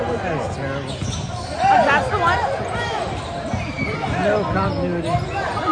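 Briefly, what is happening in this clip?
Basketball game in a large gym: a ball dribbling on hardwood, with players and spectators calling out over echoing crowd chatter.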